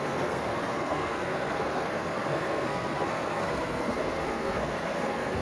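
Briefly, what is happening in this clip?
Shallow mountain stream running over rocks and pebbles: a steady, even rush of water.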